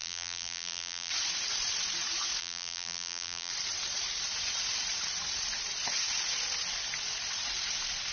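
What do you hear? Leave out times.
Whole koi fish frying in hot mustard oil: a loud, steady sizzle, with a few faint ticks, as more fish are laid into the oil one by one.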